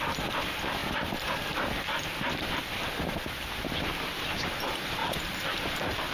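Irregular crunching steps through deep snow, several a second, with a dog panting close by.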